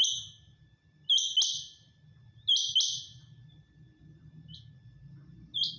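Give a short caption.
Quail calling.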